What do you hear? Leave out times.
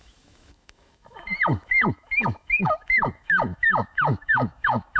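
Elk call blown through a bugle tube.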